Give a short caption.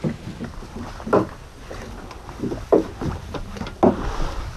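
Irregular knocks and soft thumps of mooring ropes being handled, coiled and dropped on a boat's cockpit deck.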